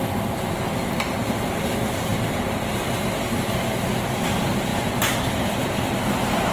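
Betts vertical turret lathe with a 108-inch table running, a steady mechanical rumble. Three short sharp clicks come through it: about a second in, around five seconds in, and near the end.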